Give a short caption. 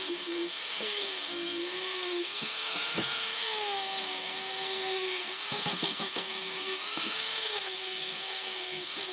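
Angle grinder with an abrasive disc grinding rust off a steel pocket-knife blade. A motor whine wavers and dips as the blade is pressed against the disc, over a dense hiss of abrasion.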